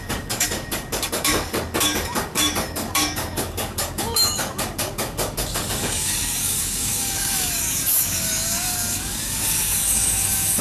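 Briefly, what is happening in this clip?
Rapid, repeated metal-on-metal hammering on a car bumper's mounting bracket while a marker rod is fitted, with a couple of short pauses.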